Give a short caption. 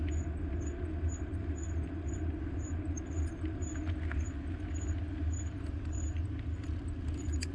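Continuous low rumble of a moving bike on the road, wind and tyre noise.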